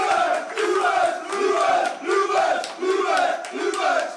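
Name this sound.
chanting crowd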